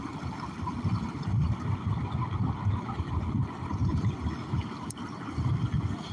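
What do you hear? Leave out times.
Small stream trickling and gurgling over a rock dam.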